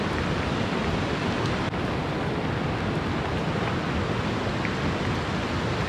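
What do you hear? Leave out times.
Steady rain falling with a rushing river, an even hiss of water.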